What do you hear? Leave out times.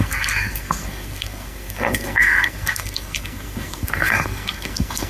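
Small dog licking and smacking at a soft cream-filled sponge snack held out by hand: quiet wet licking clicks.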